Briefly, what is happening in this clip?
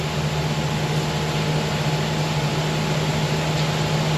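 Steady low hum over a faint even hiss: room tone, with no strikes or shouts.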